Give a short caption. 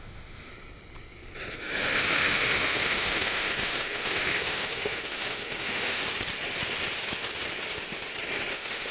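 Leslie Red Blink firework fountain.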